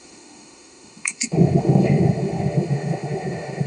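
Two sharp clicks a fraction of a second apart, then the low, fluctuating rumble of outdoor night-time city ambience picked up by a phone's microphone.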